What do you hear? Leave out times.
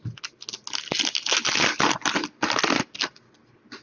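Hockey trading cards handled and flicked through by hand: scattered light clicks.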